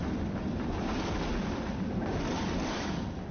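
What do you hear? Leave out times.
Tram running along its rails, heard from inside the car: a steady low rumble from the wheels and running gear, with noisy bursts of rattle and hiss.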